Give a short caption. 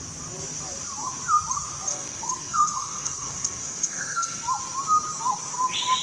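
A steady high-pitched insect drone.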